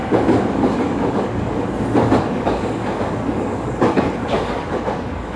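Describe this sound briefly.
Running noise inside a JR East 209 series electric train car at speed.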